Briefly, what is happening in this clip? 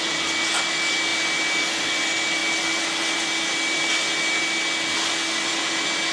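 Vacuum cleaner running steadily with a constant whine, its hose sucking packed dirt and rodent nest debris out of a lawn tractor engine's blocked cylinder cooling fins.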